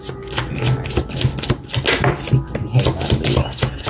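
A deck of oracle cards being shuffled by hand: a quick, irregular run of card flutters and edge clicks.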